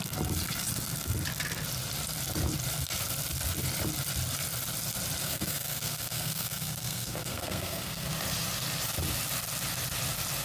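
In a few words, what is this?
frying food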